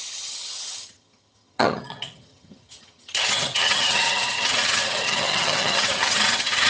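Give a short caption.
Aerosol cutting lubricant sprayed in a few short bursts.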